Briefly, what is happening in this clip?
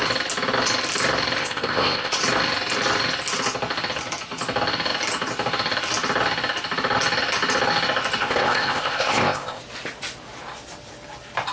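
Hand-cranked chrome pasta machine rattling and clicking as its crank turns the rollers, pressing a thin sheet of dough through.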